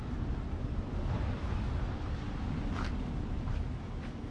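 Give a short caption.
Street traffic.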